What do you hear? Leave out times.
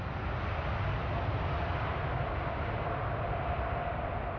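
Jet engines of an Emirates Airbus A380 running at high power on the runway.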